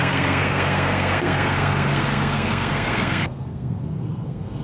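Street ambience with a steady low engine hum and a single sharp click about a second in. About three seconds in, the sound drops abruptly to a quieter background.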